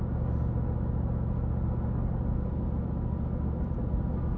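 Steady road and engine rumble of a car cruising at highway speed, about 74 mph, heard from inside the cabin.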